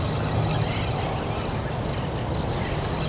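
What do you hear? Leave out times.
Riverbank ambience.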